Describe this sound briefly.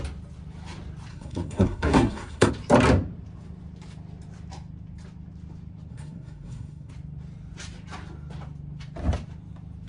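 Knocks and clattering of things being moved and bumped around in a garage.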